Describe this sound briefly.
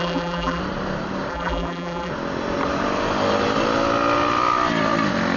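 Motorcycle ride through heavy traffic.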